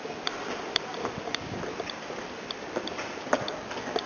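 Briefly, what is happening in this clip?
Footsteps on a granite walkway.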